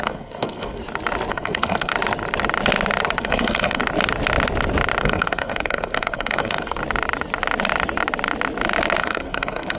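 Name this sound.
bicycle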